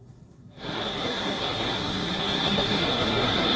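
SpaceX Falcon 9 first-stage engines running just after liftoff, a steady, loud roar of rocket exhaust that comes in suddenly about half a second in and holds.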